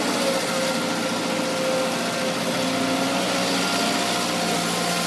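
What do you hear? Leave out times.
Old Caterpillar tracked hydraulic excavator's diesel engine running under load as the machine digs soil and swings to load a dump truck.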